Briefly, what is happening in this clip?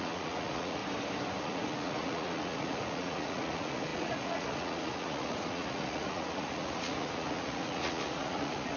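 Steady roar of a large commercial gas stove burner with a low hum, under a pan of braise cooking.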